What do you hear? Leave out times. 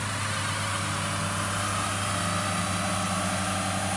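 Small SUV's engine held at high, steady revs through a burnout, its rear tyres spinning and smoking on the wet road.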